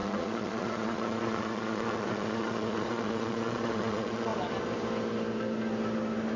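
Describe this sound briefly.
Boat engine running steadily at a constant speed, its even hum holding one pitch throughout.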